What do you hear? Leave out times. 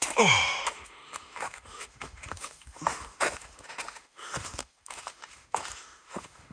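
Hiker's footsteps on a rocky mountain trail, quick uneven steps going downhill.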